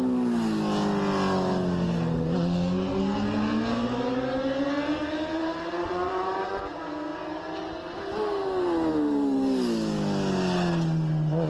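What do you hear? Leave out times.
Superbike racing motorcycles passing at full race pace, one at a time.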